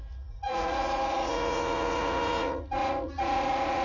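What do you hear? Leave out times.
Leslie RS-3L three-chime air horn on a Norfolk Southern EMD locomotive sounding for a grade crossing: a few short blasts.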